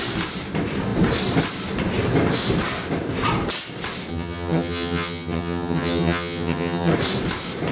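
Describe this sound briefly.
Large old horizontal stationary engine running, with a regular, quick, hissing beat of strokes.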